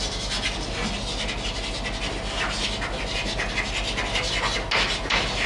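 Chalk scratching and scraping across a blackboard as formulas are written, in short strokes. A few sharp taps of the chalk against the board stand out, most of them in the last two seconds.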